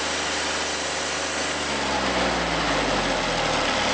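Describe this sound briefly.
Wood-Mizer portable band sawmill running steadily under load with the hiss of the band blade cutting through a log.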